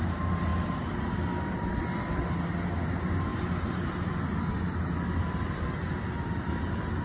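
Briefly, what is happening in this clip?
Engines of a tracked rice-hauling carrier loaded with sacks and a Kubota DC-93 combine harvester running steadily, with a thin steady whine over a low drone.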